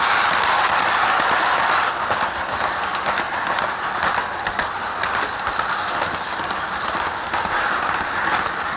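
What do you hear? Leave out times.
Toy train running around its track, heard up close from a car riding on it.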